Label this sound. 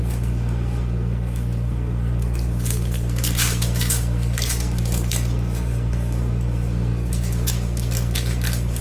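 foil wrapper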